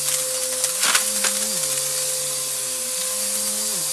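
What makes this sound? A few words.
vacuum cleaner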